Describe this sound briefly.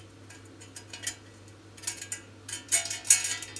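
Steel nuts being put on by hand onto bolts inside a thin stainless-steel stove shell: scattered light metallic clicks, clinks and scrapes.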